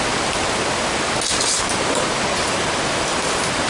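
Floral tape being stretched and wound by hand around thin wire: a few soft crackles about a second and a half and two seconds in, over a faint steady hiss.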